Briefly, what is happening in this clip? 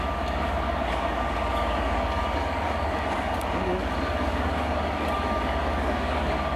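Class 67 diesel-electric locomotive going by with its train of coaches: its two-stroke V12 engine gives a steady drone over the rumble of the wheels on the rails.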